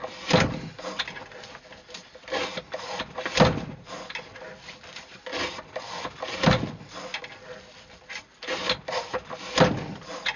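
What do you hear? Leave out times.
A Bark River Wilderness Explorer's CPM Cru-Wear steel blade is worked back and forth through rope in a weighted cutting-test rig, rasping on each stroke.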